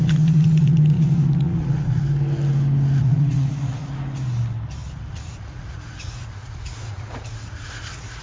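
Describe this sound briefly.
Aerosol spray-paint can hissing in on-and-off bursts as paint is sprayed onto a carved wooden bear.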